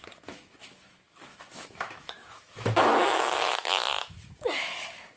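A loud fart noise lasting about a second and a half, starting about two and a half seconds in, standing for a character doing number 2. Light handling knocks come before it.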